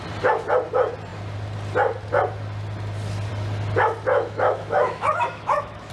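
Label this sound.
dog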